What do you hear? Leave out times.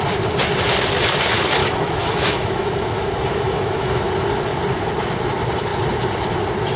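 Small gas-canister camp stove burning steadily under a pot.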